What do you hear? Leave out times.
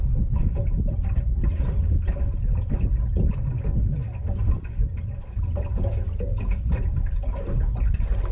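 Water lapping and slapping against the aluminum hull of a boat sitting on the river, irregular and sloshing, over a steady low rumble of wind on the microphone.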